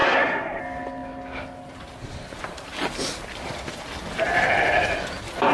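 Spring-loaded latch of a galvanised steel livestock gate drawn back with a metal clank that rings on for about a second. Near the end a Valais Blacknose sheep bleats once.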